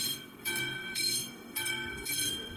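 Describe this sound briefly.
Birds singing.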